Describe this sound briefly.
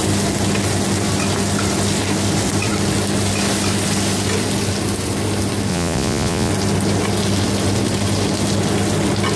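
Onions, tomatoes and potato pieces sizzling in oil in a black kadai on a gas stove, with a metal spatula scraping and clicking against the pan as they are stirred. A steady low hum runs underneath.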